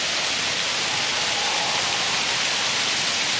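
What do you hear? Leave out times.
A small stream's water running with an even, rain-like rush.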